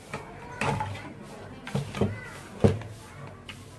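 A few light knocks and clicks from a hand tool and hands working on a CRT television's circuit board, the sharpest about three seconds in.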